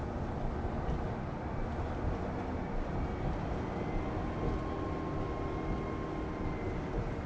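Steady low rumble of a New Flyer DE60LFR diesel-electric hybrid articulated bus at highway speed, its Cummins ISL9 engine and tyre noise heard from inside the cabin. A faint steady whine joins about halfway through.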